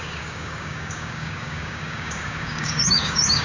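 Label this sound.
bird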